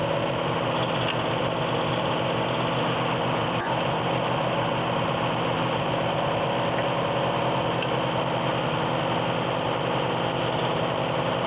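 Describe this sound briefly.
Tractor engine running steadily, driving the hydraulic pump of a tractor-mounted log splitter as it works through a log, with a few faint knocks.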